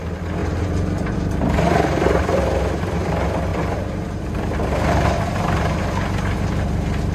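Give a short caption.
Valtra T190 tractor driving a Junkkari HJ500 wood chipper at steady speed.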